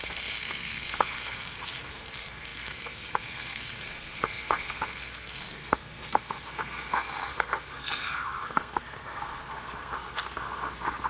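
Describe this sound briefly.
Daiwa Certate spinning reel being cranked to reel in a hooked horse mackerel.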